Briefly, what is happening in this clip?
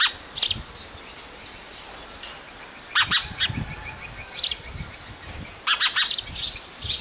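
House sparrow chirping.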